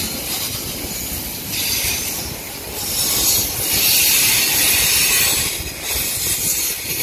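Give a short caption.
Container wagons of a freight train rolling past at speed, steel wheels running on the rails with a steady rumble, a high hiss and a thin high squeal at times.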